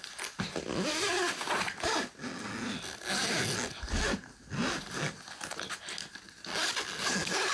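Zipper on a soft fabric suitcase being pulled closed in a series of short rasping drags.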